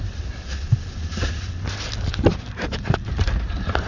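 Scattered clicks and knocks of a phone being handled inside a car, one sharp knock about halfway through, over a steady low rumble.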